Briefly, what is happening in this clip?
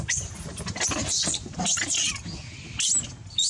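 Macaques squealing and screeching in a run of short, loud, high-pitched calls, several sliding in pitch.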